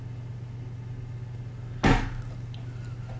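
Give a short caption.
A steady low hum.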